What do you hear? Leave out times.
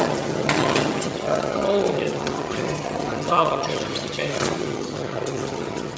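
Men's voices shouting in a large hall during a boxing bout, with a few short thuds from the ring.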